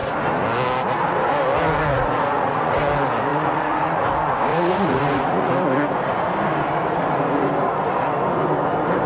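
Several two-stroke motocross bike engines revving up and down together as a pack of supercross riders races around the track.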